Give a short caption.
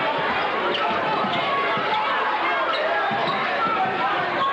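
Gymnasium crowd talking and calling out all at once, with a basketball bouncing on the hardwood court.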